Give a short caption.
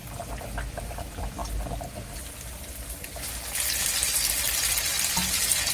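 Oil sizzling in a nonstick frying pan with shrimp and sliced garlic, stirred with a wooden spatula.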